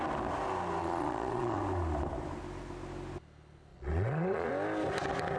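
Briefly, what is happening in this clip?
BMW M340i's B58 turbocharged inline-six revving hard through a Fi Exhaust valvetronic catback with the exhaust valves open: a string of loud free-revving blips, each rising sharply and dropping back. Later comes a longer pull that levels off into a steady drone.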